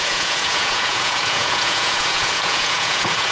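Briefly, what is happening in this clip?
Sweet potato slices sizzling steadily in hot oil with brown sugar and sesame seeds, in a stainless steel pan. Short clicks of a fork and wooden spatula against the pan come now and then as the slices are turned.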